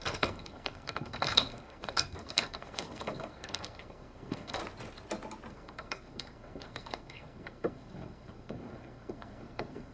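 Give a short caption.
Quick, irregular clicks, taps and scratches of cats' claws on a wooden pole as they scramble and bat at a feather toy.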